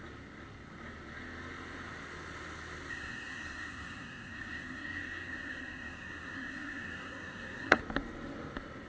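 ATV engine running steadily while riding, with three sharp knocks close together about eight seconds in.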